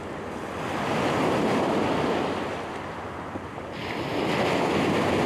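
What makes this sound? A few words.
ocean waves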